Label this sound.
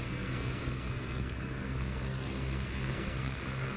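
helicopter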